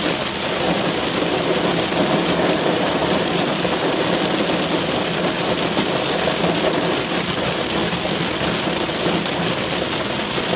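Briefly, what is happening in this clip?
Steady rain heard from indoors through a window pane: a constant hiss with a fine patter of drops, and a low rumble of street traffic underneath.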